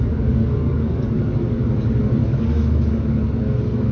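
Scania N280UB city bus's five-cylinder compressed-natural-gas engine running steadily with its Voith DIWA automatic gearbox, heard from inside the cabin as the bus drives along.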